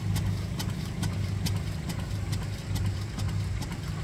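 Old Sandwich stationary gas engine running under belt load, driving a long flat belt off its flywheel. It gives a steady low pulsing chug with a sharp click about two or three times a second.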